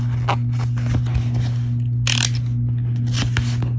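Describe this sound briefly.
Utility knife blade cutting along the edge of a cardboard mailer in short, irregular rasping strokes, with the card scraping and tearing as it opens.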